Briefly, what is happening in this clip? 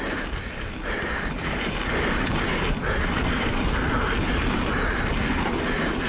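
Pivot Firebird enduro mountain bike riding fast down a dirt singletrack: a steady rumble of knobby tyres on the trail surface, with the chain and frame rattling and knocking over bumps.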